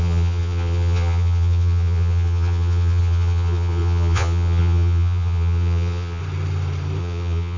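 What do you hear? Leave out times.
Off-road jeep's engine running at low revs as it crawls over rough forest ground, its pitch rising and falling with the throttle.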